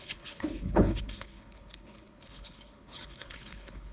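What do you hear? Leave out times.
Hands handling a Louis Vuitton Emilie wallet in embossed leather.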